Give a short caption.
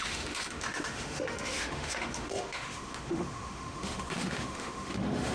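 Milk and other liquid poured into a stainless steel mixing bowl over dough and eggs, splashing.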